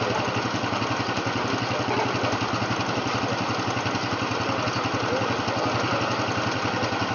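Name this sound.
motorcycle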